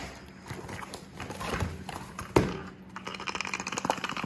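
Packaging being handled and torn open: brown kraft paper crinkling and a cardboard box knocking, in irregular knocks and rustles. One sharp knock about two and a half seconds in is the loudest.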